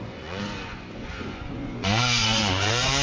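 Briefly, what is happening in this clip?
Dirt bike engine revving up and down again and again, its pitch rising and falling with the throttle, under heavy load on a hard enduro climb.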